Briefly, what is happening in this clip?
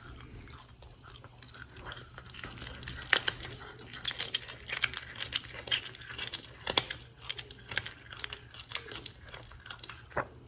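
A serval chewing and crunching raw quail held in a hand: an irregular run of faint wet crunches and clicks.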